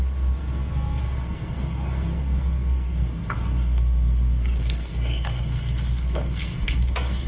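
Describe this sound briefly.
Water from a tap running into a sink while plates are rinsed by hand.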